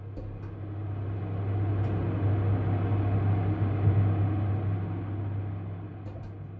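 Steady low machine hum with a broad mechanical rumble that swells up to a peak midway and fades away again, with a few faint clicks.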